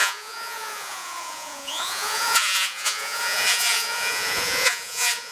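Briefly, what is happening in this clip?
Handheld electric planer cutting along the face of a laminated wooden keel knee, pass after pass, smoothing it. The motor's whine sags in pitch each time the blades bite into the wood and climbs back between passes.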